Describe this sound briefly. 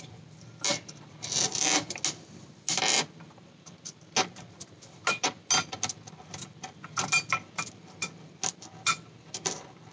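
Irregular small clicks and taps of plastic and metal as hands and a small screwdriver work the pellicle mirror frame inside a Sony Alpha 58's lens mount.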